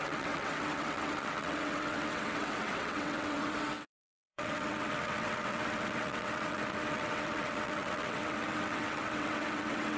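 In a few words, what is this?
diesel engine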